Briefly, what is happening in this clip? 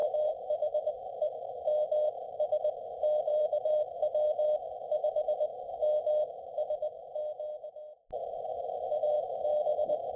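Morse code (CW) signals heard through a ham radio receiver: a keyed tone of dots and dashes inside a narrow band of receiver hiss.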